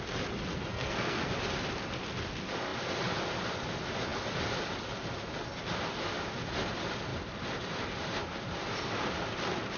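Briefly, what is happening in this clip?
Heavy wind-driven rain of a derecho squall line pouring on and around the car, with gusts of wind rising and falling.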